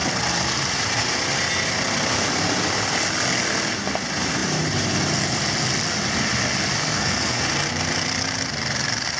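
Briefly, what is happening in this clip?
Several V8 demolition-derby truck engines revving and idling, their pitch rising and falling again and again.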